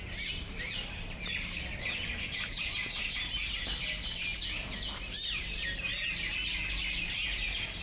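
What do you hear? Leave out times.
Many birds chirping continuously in a dense chorus of rapid, overlapping calls, over a steady low rumble.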